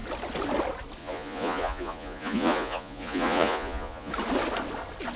São Miguel-Azores-Portugal, 7 Cidades lake, wave movements
2 November